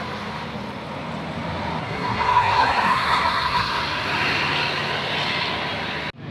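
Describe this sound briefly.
Tour bus passing close by.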